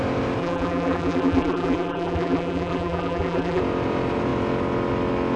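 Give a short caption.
Heavy land-clearing machinery, a tracked wood chipper with an excavator feeding it, running steadily at high engine speed.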